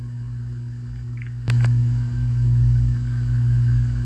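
A steady low electrical hum. A sharp click comes a little before halfway, and after it the hum is louder.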